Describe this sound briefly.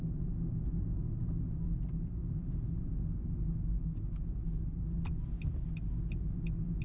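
Steady low rumble of a car's engine and tyres on a wet expressway, heard from inside the cabin.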